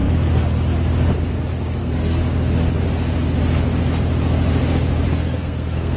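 Condor Express whale-watching boat running at speed: a steady low engine drone under the loud rush of churning wake water along the hull, with wind buffeting the microphone.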